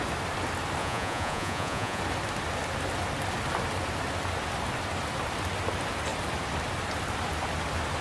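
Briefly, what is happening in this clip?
Steady rain falling, a dense even hiss.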